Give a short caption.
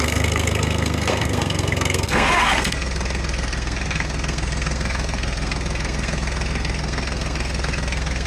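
Tractor engine running and revving up and down a few times.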